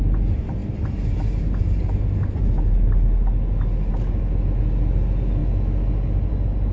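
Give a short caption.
Scania R440 truck's diesel engine running steadily in the cab as the truck turns.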